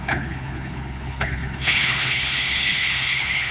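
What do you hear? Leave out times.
Diesel engines of a borewell drilling rig and its air compressor running steadily.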